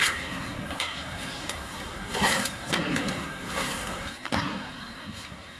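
A handful of sharp, irregular knocks and slaps, the loudest about three seconds in, over a steady low background noise.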